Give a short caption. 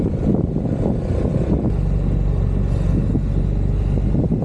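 Honda Forza scooter's engine running at low riding speed with a steady low hum.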